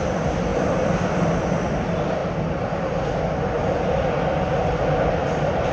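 Nagoya Municipal Subway 5050 series train running at steady speed through a tunnel: a constant rumble and roar of wheels on rail and running gear.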